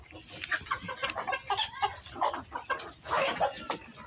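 A flock of Egyptian Fayoumi chickens clucking, with many short calls overlapping and the loudest near the middle and about three and a half seconds in. This is the 'kor kor' calling the keeper describes as a sign that the hens are ready to start laying.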